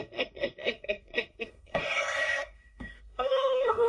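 A woman laughing in quick, even 'ha-ha' pulses, then a short high-pitched squeal about two seconds in and a drawn-out vocal cry near the end.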